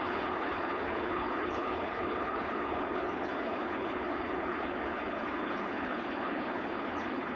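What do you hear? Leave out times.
Boeing 747-400F freighter's four turbofan engines spooling up to takeoff thrust.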